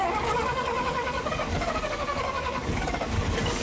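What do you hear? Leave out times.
1954 Dodge truck engine running.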